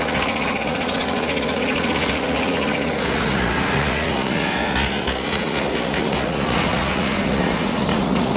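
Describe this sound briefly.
Motorcycle engines in a slow-moving convoy, heard from one of the bikes.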